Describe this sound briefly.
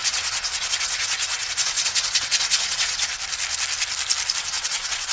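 Two quick shakes of salt over a pan of wet piñon nuts.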